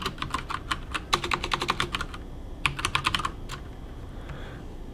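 Typing on a computer keyboard: a quick run of keystrokes that pauses, comes back in a short burst and then trails off into a few single taps.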